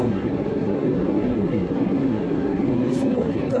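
Steady road and engine noise inside a moving car's cabin: an even low hum.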